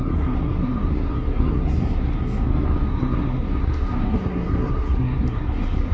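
Steady low mechanical rumble with a faint, steady hum over it. A louder hum made of several steady tones cuts off abruptly a fraction of half a second in.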